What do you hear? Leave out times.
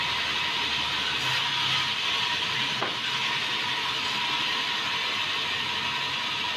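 Sawmill band saw ripping a long timber plank.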